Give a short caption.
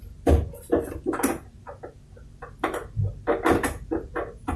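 Irregular, scattered clicks, taps and knocks of hand work on a wardrobe's top-hung sliding-door rail and its hardware.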